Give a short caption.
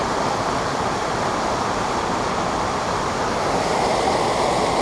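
Steady rushing of a fast-flowing creek over a shallow riffle.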